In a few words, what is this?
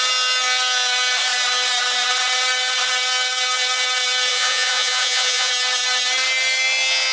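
oscillating multi-tool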